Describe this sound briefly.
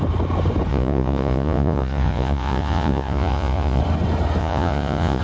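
Motorbike engine running while riding down a rough dirt track, with a steady low rumble heavy in the bass.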